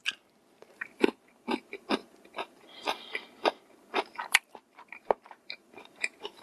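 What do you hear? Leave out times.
Close-up eating of crispy fried chicken: a rapid run of sharp crunches and chewing as the crisp batter coating is bitten and chewed.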